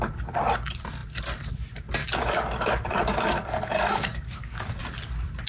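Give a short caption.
Close-miked gum chewing: irregular wet smacks and clicks. Plastic nail swatch sticks tap as they are set down on a counter.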